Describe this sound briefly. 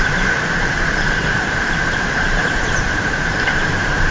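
A steady high-pitched whine over a low muffled rumble of a bicycle rolling on paving.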